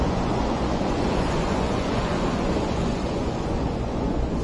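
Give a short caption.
West Rail Line electric train passing and running away, a steady rushing rail noise that slowly fades, with some wind on the microphone.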